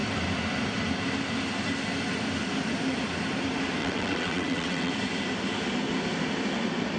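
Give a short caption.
PKP Intercity passenger coaches rolling past along the platform track.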